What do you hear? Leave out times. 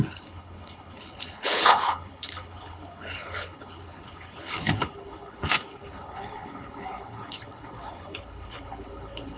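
Someone eating rice by hand: fingers squishing and mixing rice with curry on a plastic plate, with wet mouth clicks and smacks while chewing.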